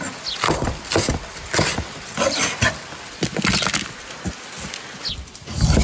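Cleaver chopping on a wooden cutting board: about eight irregular knocks as peppers and then pork belly are cut. The heaviest, deepest stroke comes about five and a half seconds in, as the blade goes through the pork.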